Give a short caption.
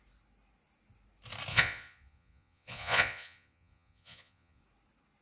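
Kitchen knife slicing through a red onion on a wooden cutting board: three crisp slicing strokes, each cutting through to the board.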